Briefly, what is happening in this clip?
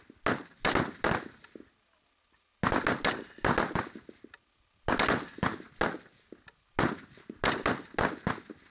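Rifle shots from many shooters firing along a highpower match firing line. There are dozens of sharp cracks at uneven intervals.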